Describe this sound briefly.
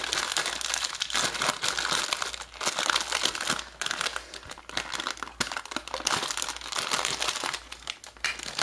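Thin clear plastic wrapping crinkling and crackling irregularly as it is handled and peeled off a 3x3 puzzle cube, with a few brief pauses.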